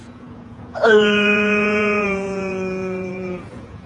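A person's voice holding one long note for about two and a half seconds, starting about a second in, its pitch steady and then sinking slightly as it fades.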